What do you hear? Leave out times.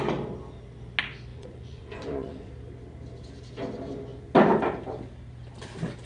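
Pool balls being struck and knocking on the table.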